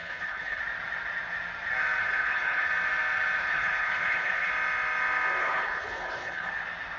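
A train horn blows one long, steady multi-note chord for about four seconds, starting about one and a half seconds in and fading out.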